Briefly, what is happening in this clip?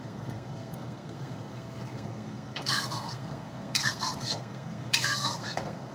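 Metal spatula scraping and stirring around an iron karahi as chicken is cooked in cream. After a stretch of steady low background noise.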